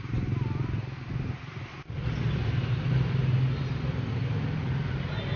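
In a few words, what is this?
traffic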